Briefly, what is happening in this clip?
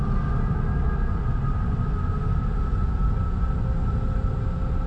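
Steady low rumble and drone of a car moving slowly across a ferry's enclosed car deck.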